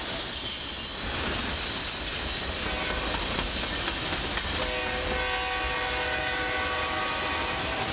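Freight cars rolling past close by, a steady rumble with wheel clatter. About halfway through, a train horn sounds one held chord for about three seconds.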